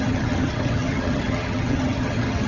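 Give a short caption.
Twin Suzuki 350 V6 outboard engines running steadily on the trailer, fed water by a hose.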